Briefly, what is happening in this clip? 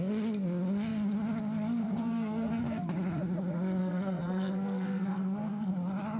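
Renault Clio rally car's engine working hard on gravel.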